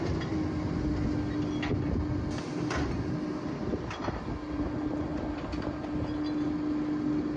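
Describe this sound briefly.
Freightliner M2 garbage truck's diesel engine idling steadily, with knocks and bangs as recycling bins are tipped into the New Way Viper rear loader's hopper.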